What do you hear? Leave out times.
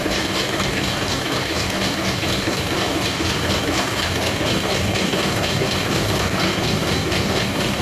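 Homemade magnet crank machine running, a small electric motor turning its heavy flywheel and magnet-tipped crank arm, with a steady whir and fast, even mechanical ticking.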